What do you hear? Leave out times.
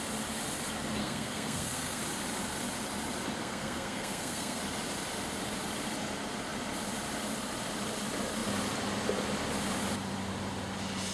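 Class 158 diesel multiple unit moving past on the tracks: diesel engine running under the body.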